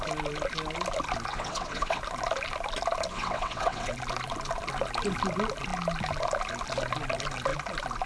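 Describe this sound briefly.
Running water trickling and pouring steadily, with faint voices of a group talking in the background.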